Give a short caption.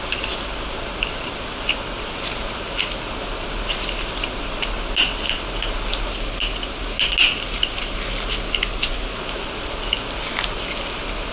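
Small metal parts of an antique hand-crank massage tool clicking as a steel shaft with brass fittings is fitted into a metal bracket by hand.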